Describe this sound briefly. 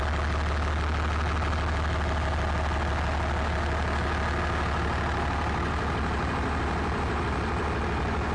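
Caterpillar 3412 V12 diesel engine running loud and steady.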